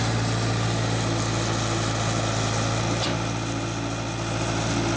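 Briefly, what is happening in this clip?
Tata Hitachi excavator's diesel engine running steadily while digging, a low even hum, with a few brief sharp knocks.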